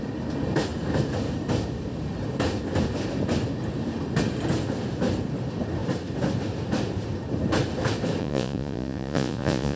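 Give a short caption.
Janshatabdi Express coach wheels running at speed over a riveted steel truss bridge, a steady rumble with a rapid, uneven clickety-clack of wheel clacks, heard from aboard the moving train.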